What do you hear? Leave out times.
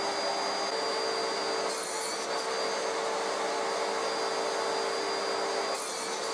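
DeWalt DW745 table saw running steadily.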